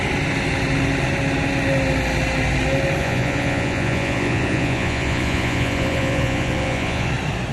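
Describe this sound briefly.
Kobelco hydraulic excavator's diesel engine running steadily under load.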